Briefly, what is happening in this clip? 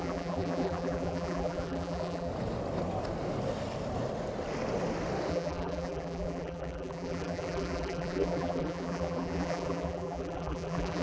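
Wind buffeting the microphone over choppy inlet water lapping and splashing.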